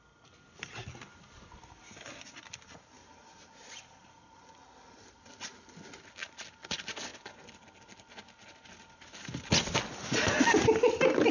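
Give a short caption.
Cats scrambling about a nylon pop-up play tent.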